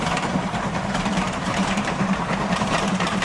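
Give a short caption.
LMS Ivatt Class 4MT 2-6-0 steam locomotive hauling a rake of teak coaches past and away, its steam working and the coaches' wheels clicking over rail joints.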